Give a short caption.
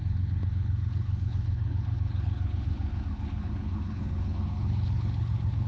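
A BNSF diesel freight locomotive going by with a strong, steady low engine drone. Enclosed autorack freight cars follow, rolling past on the rails.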